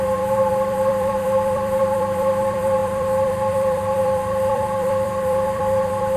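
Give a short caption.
Servo-hydraulic road simulator running under a car: a steady whine of a few fixed tones from the rig's hydraulic system as its actuators shake the car.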